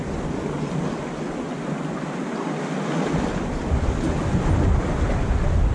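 Sea waves washing against shoreline rocks, a steady hiss of surf, with wind rumbling on the microphone that eases off for a couple of seconds about one and a half seconds in.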